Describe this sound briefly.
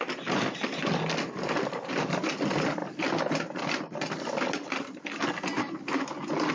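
Hard plastic wheels of a child's ride-on toy motorbike rattling and clattering as it rolls over rough, gritty ground.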